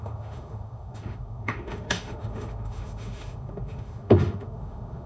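A few scattered knocks and clunks from handling things in a garage, the loudest about four seconds in, over a low steady hum.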